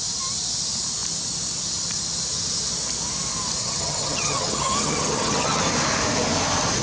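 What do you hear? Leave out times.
Outdoor ambience.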